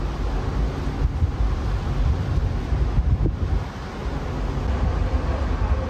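Strong gusty storm wind buffeting the microphone: a loud, steady rushing noise with an uneven low rumble, over the hiss of highway traffic.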